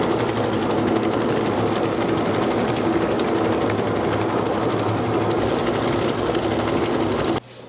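Automatic fish cake machine running with a steady hum and a fast, even mechanical rattle; the sound cuts off suddenly near the end.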